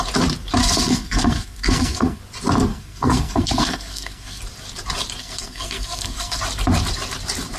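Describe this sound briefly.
Wooden spoon stirring caramel sauce with white chocolate melting into it in a white-coated frying pan.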